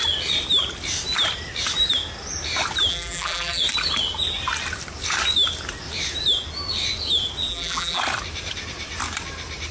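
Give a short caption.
Small birds chirping in rapid runs of short high notes, pausing now and then, over the wet squelches and splashes of hands groping in a muddy, water-filled hole. A thin steady high tone runs underneath.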